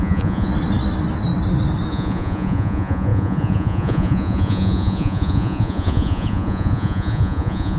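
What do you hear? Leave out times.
Scattered short, high-pitched bird chirps over a steady low background rumble.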